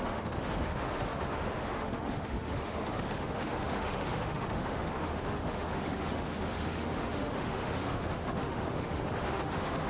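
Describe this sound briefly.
Wind rushing over the microphone from a moving vehicle, over a steady low road and engine rumble.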